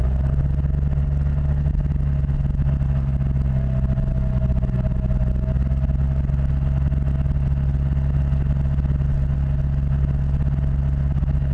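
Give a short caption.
Yamaha T-Max XP500 maxi-scooter's parallel-twin engine running at steady revs under way, over a heavy low rumble.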